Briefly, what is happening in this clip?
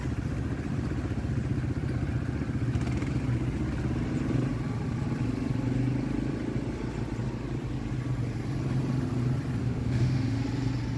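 ATV engine running steadily as the quad is ridden along a trail.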